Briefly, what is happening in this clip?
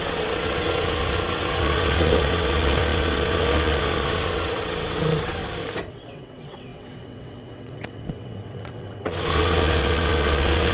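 Sewing machine running as it stitches a petticoat hem.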